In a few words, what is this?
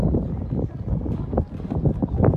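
wind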